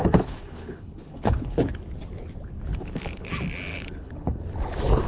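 Knocks and bumps of handling in a small fibreglass boat during a fight with a large snook on a spinning rod. About three seconds in comes a buzz of about a second from the spinning reel as line slips off its eased drag.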